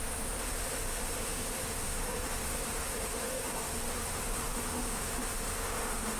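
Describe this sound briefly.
A flying insect buzzing steadily, its hum wavering slightly in pitch, over low wind rumble.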